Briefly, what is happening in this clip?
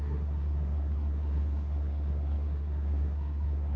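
Engine of a wooden slow ferry boat running under way with a steady low drone.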